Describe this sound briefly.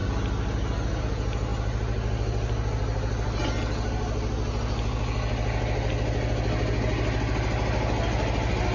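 Borewell drilling rig's diesel engine running steadily at constant speed, a low, even drone.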